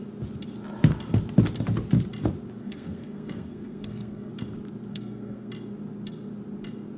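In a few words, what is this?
clock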